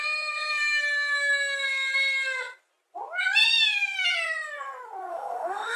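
Domestic cat giving two long, drawn-out meows. The first is held on a nearly steady pitch. The second rises and then falls, wavering and turning up again just before it ends.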